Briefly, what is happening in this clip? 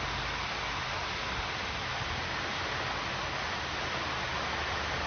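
Steady hiss with a low hum beneath it, unchanging, with no distinct events.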